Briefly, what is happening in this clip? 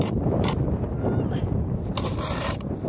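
Hand-cranked ice auger boring into lake ice, its blades scraping and shaving the ice in a continuous rasp as it turns.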